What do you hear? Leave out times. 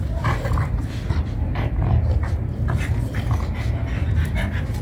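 Two French bulldogs play-fighting, giving off small dog noises and scattered light clicks, over a steady low hum.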